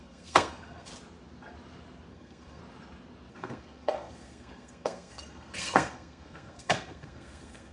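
About seven sharp, irregularly spaced knocks and clatters of a kitchen knife on a plastic cutting board and counter, with the loudest about five and a half seconds in.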